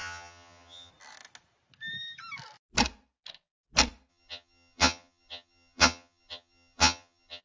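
A wall clock ticking, starting about two and a half seconds in: one sharp tick every second, each followed half a second later by a softer one. Before the ticking, a swell fades out and a few short high tones sound.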